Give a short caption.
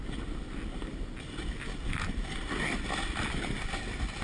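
Snowboard sliding down a snow run, its edges scraping the snow, with a few louder scrapes on the turns.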